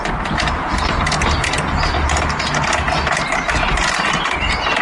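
Hand screwdriver tightening screws into a plastic centre-console trim piece, giving a run of quick, irregular small clicks.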